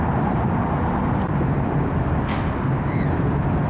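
Steady low outdoor background rumble, with a couple of short, high bird chirps in the second half.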